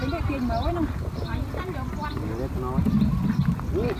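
People talking among themselves over a steady low rumble.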